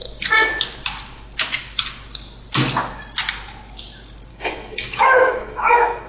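Computer keyboard being typed on: a few short, irregular key clicks.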